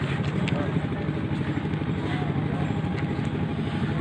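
An engine running steadily with an even low throb, under the chatter of a group of people.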